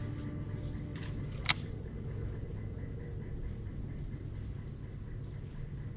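Steady low rumble, with one sharp click about one and a half seconds in.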